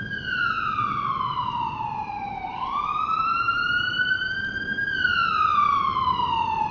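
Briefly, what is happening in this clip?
Police car siren in a slow wail, each cycle rising quickly and falling slowly, growing louder.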